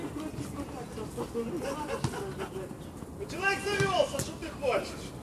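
Players' voices calling out during a football game, loudest as a drawn-out shout about three and a half seconds in. A few short knocks of the ball being kicked come through between the calls.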